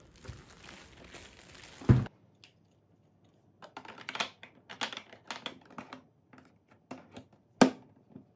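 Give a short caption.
Plastic wrapping and cardboard packaging crinkling and rustling as a coffee machine is unboxed by hand.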